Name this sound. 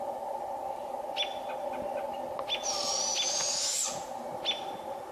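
owl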